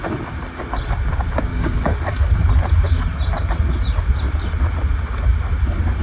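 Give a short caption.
Low steady rumble of wind on the microphone in an open pen.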